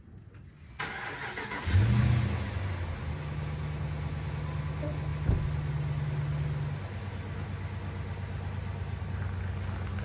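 Vehicle engine starting: it catches about one and a half seconds in with a brief rev, then settles into a steady idle. A single sharp knock about five seconds in.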